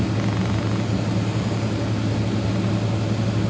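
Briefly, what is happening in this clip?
Handheld massage gun running steadily against a dog's furry back: an even low electric buzz with a few overtones that holds one speed throughout.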